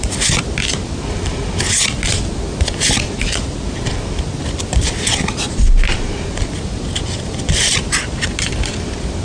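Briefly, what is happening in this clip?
Trading cards being handled.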